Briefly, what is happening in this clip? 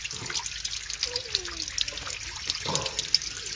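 Shallow mountain stream trickling and dripping over rocks, with small splashes.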